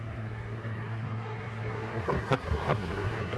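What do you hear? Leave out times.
Diesel-electric freight locomotive running at low speed, its steady engine hum joined by the growing rumble of the train rolling closer over the rails.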